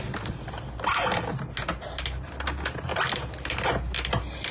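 Hand-cranked Stampin' Up! embossing machine being cranked, an embossing folder with cardstock squeezing through stiff, tight rollers. It gives irregular sharp clicks, with a low rumble through the middle stretch.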